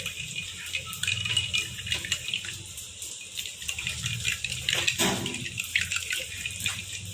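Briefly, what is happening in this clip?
A metal teaspoon stirring cold milk with ice cubes in ceramic mugs: the liquid swirls and the spoon clinks against the mug sides.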